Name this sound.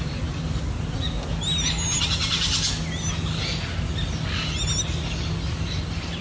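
nestling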